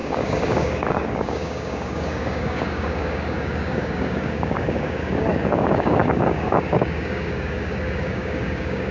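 Tugboat diesel engine running steadily with a low drone, heard from on board, with gusts of wind buffeting the microphone.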